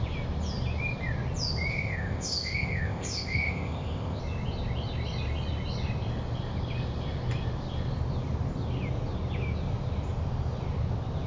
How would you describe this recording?
The birds in this area are particularly active from around 4:30 onward. I'm not normally up at this time, but I had a very late night so I decided to go out and record them. I don't think I ever realized just how loud the birds were in the early morning hours before I took this recording. The recording was made with a Tascam DR-100 Mkiii and a custom wind reduction system.